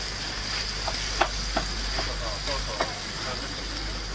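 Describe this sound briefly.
Aubergine pieces sizzling as they are stir-fried in a large paella-style pan, with a steady hiss.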